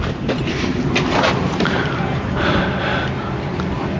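Low, steady background rumble with a few light, scattered taps or clicks; the sharpest comes about one and a half seconds in.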